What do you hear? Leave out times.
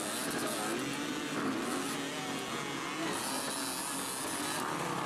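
Several enduro dirt bike engines revving hard, their pitch rising and falling as they fight for grip in deep mud.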